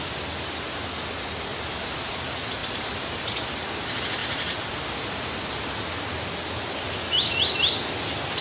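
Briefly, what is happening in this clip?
Steady wind rushing through trees.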